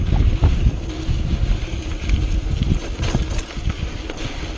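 Wind buffeting the bike-mounted camera's microphone as a rigid mountain bike rolls fast over a dry, powdery dirt trail. The tyres rumble, and the frame and bars give off a steady run of small knocks and rattles over the bumps.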